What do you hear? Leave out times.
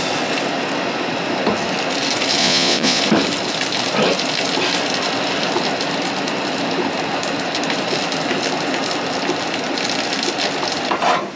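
Eggs and breakfast sizzling in a frying pan on a Coleman propane camp stove, a steady frying hiss.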